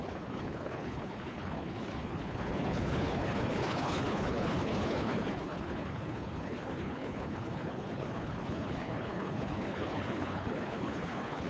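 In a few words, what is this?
ocean waves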